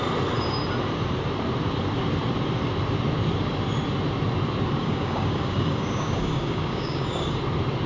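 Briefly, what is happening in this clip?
Passenger train running along the track: a steady rumble.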